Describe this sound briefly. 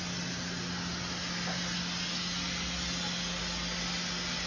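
Steady machine hum: a constant low tone over an even hiss.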